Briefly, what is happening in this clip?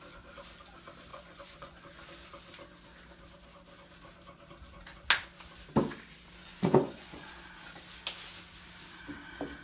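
Hands scrubbing shampoo lather into a wet beagle's coat in a tub of soapy water: soft wet rubbing and sloshing.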